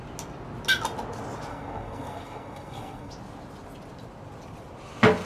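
Spoon knocking and scraping against a jam jar while jam is scooped and eaten, with a sharp knock about half a second in and another near the end.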